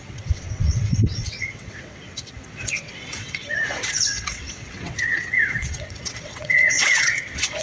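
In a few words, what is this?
bird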